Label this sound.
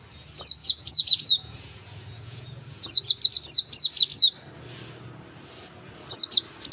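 white-eye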